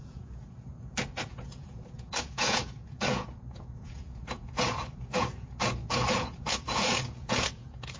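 Cordless 1/2-inch impact wrench hammering in about a dozen short trigger bursts on the strut-to-steering-knuckle bolts of a Subaru WRX's front suspension.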